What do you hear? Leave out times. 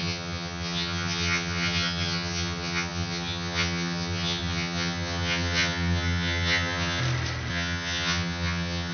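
Steady rain falling, a dense patter of drops and dripping water. A few short bird chirps sound now and then over the rain.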